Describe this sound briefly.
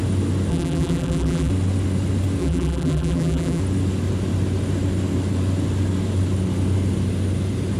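Cessna light aircraft's engine and propeller droning steadily, heard from inside the cabin as the plane climbs out after takeoff.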